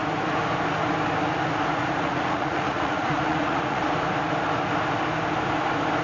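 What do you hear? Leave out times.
Steady running noise of a commercial gas wok burner and a kitchen exhaust hood fan, with a constant hum of several steady tones under it.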